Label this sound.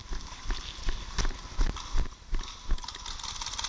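footsteps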